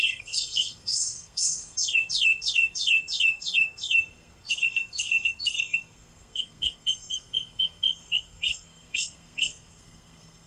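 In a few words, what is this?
bird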